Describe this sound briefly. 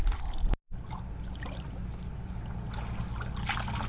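Water trickling and splashing.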